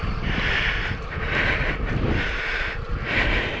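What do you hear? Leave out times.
Scooter engine running under throttle, its rear wheel spinning in soft sand and digging itself into a hole, with several short rushing bursts over the steady engine rumble.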